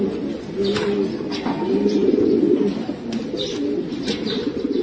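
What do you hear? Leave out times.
Domestic pigeons cooing without a break, several low rolling coos overlapping one another, with scattered light clicks and taps.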